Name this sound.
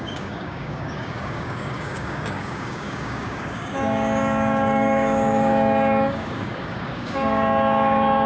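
horn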